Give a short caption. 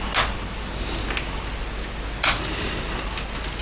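Typing on a computer keyboard, faint overall.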